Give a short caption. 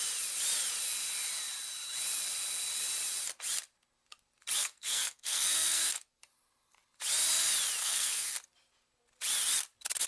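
Cordless drill running on a 3D-printed plastic part.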